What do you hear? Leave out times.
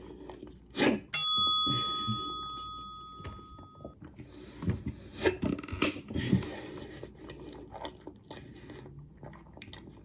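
Close-up chewing and mouth noises of someone working through a mouthful of boiled egg, with scattered small knocks and scrapes.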